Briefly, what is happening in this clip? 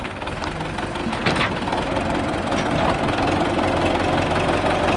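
Front-loader wheeled tractor's diesel engine running steadily while its bucket works the dirt of a road surface.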